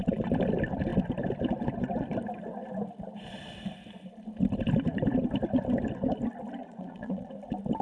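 A scuba diver breathing through a regulator underwater: a long bubbling rush of exhaled air, a short hissing inhale about three seconds in, then another long bubbling exhale.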